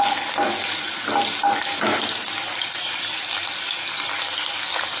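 Curry leaves starting to sizzle in heating oil in a nonstick pan, a steady hiss with fine crackles. A utensil taps against the pan about six times in the first two seconds as the leaves are stirred.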